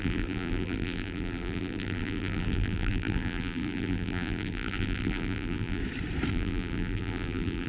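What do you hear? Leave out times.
Lapierre full-suspension mountain bike rolling fast over a dirt singletrack: a steady rush of tyre and air noise with the chain and frame rattling over roots and bumps.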